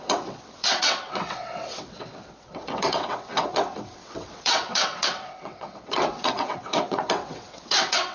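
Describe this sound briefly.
Ratchet wrench clicking in repeated short bursts as the rear axle's mounting bolt is unscrewed.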